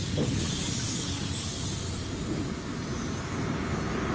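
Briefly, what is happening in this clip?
InterCity 125 High Speed Train passing: the leading Class 43 diesel power car's engine swells past first.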